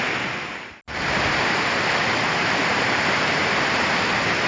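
Steady rushing noise of a fast-flowing river. It fades out and cuts to silence for an instant about a second in, then carries on unchanged.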